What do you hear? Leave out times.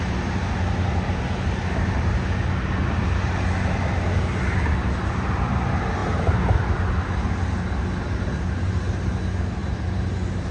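A large engine running steadily: a low rumble with an even hiss over it.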